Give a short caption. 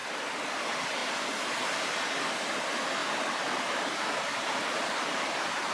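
Heavy storm surf breaking continuously: a loud, steady rush of crashing waves with no let-up.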